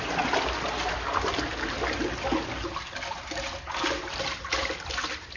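Water swirling and sloshing in a large metal vat as it is stirred by hand with a long wooden paddle, the stirring of a biodynamic horn silica (preparation 501) spray into water.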